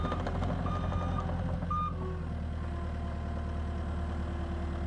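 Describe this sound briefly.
Diesel engine of a CAT 259D compact track loader running under load as the machine drives and turns, its pitch rising and falling.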